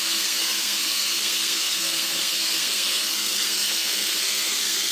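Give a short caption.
Fadal VMC-15XT CNC mill with a Lyndex 5:1 speeder head spinning a 1/16-inch carbide two-flute end mill at 20,000 rpm, cutting gear teeth into a Delrin rod. A steady high hiss and whine.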